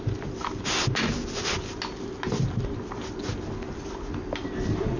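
A cat scuffling and rustling on carpet as it scrambles after a squid-on-a-string toy: scattered light scrapes and taps, loudest in a quick cluster about a second in, over a steady low hum.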